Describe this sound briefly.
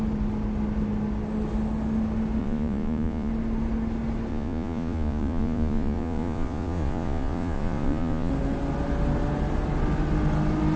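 BMW E36 engine heard from inside the car, accelerating on track with its pitch climbing steadily.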